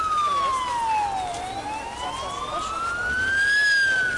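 Warning siren wailing in a slow up-and-down sweep: the W-Hour alarm sounded across Warsaw. It falls, turns upward about one and a half seconds in, peaks near the end and starts to fall again.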